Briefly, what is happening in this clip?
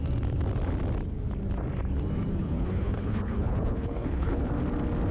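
Two-stroke snowmobile engine running hard under way.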